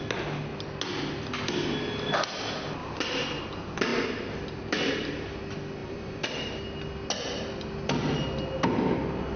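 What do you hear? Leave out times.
Butcher's cleaver chopping a lamb carcass through the ribs on a wooden chopping block.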